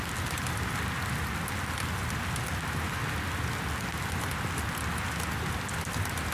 Recording made next to the Staples Subdivision rail road tracks in Ramsey, Minnesota. One train goes by during the recording. It was a rainy March day and the recorder was being sheltered by a cardboard box so the sound of the rain on the box can be heard aas well as drops falling on the windscreen. This location is adjacent to a garbage truck depot as well as a gravel pit so noises from that can also be hear. Nearby Highway 10 traffic can be heard as well.
This was recorded with a Zoom H5
Minnesota, United States, 22 March 2022, 15:11